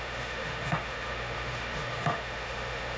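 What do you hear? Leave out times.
Chef's knife slicing through small turnips and striking the cutting board.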